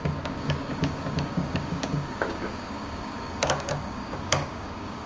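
Drill chuck on a benchtop milling machine being loosened to take out the drill bit: a run of light, regular clicks about three a second, then a few sharper metal clicks later on. A steady hum runs underneath.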